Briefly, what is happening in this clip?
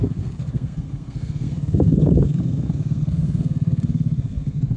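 A vehicle engine running at low revs with a steady low pulse.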